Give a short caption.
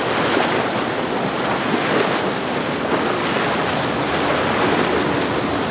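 Waves and churning surf with wind buffeting the microphone.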